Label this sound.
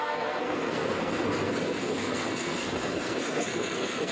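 freight train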